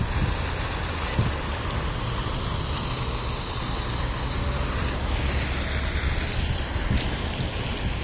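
Steady hiss of a plaza fountain's jets splashing down into their basin.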